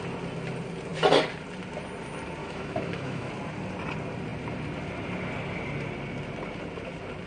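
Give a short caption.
Food frying in a hot wok over a gas burner: a steady sizzle and burner noise.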